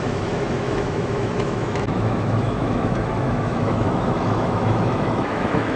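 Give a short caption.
Car interior noise while driving at road speed.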